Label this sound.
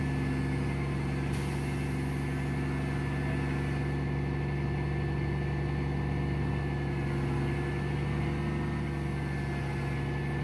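truck engine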